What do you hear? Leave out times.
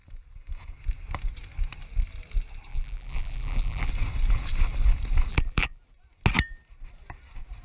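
Airsoft gun shots.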